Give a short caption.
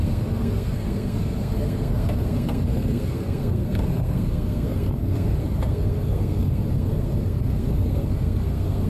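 Piper Warrior's four-cylinder engine and propeller heard from inside the cockpit, running loudly and steadily as the plane rolls along the runway.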